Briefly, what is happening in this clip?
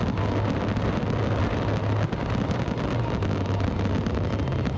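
A dense fireworks barrage: aerial shells bursting so close together that the booms merge into one continuous rumble, with sharp cracks throughout.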